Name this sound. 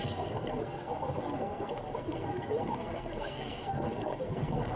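scuba bubbles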